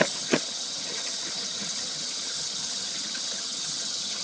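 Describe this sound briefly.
Plastic zip-lock bag being handled.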